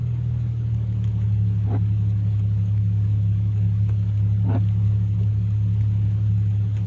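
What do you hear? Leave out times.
Supercharged 3.8-litre V6 of a Chevrolet Impala SS droning steadily at cruise, heard from inside the cabin over road and rain noise.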